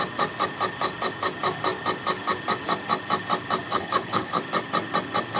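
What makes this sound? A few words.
machine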